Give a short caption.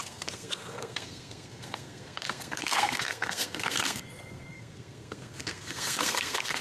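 Kitchen counter handling noises.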